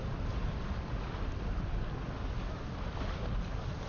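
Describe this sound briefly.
Wajer 55 motor yacht cruising past on choppy water: a steady low rumble under the rush of water, with wind buffeting the microphone and now and then a splash.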